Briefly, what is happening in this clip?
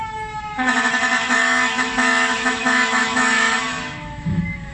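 Dump truck's siren winding slowly down in pitch.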